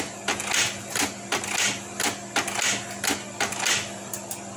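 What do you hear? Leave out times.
Canon PIXMA iP2870S inkjet printer running a test print.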